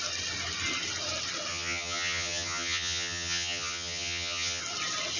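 Seviyan cooking in a non-stick kadhai, a steady soft sizzle, while a silicone spatula stirs it.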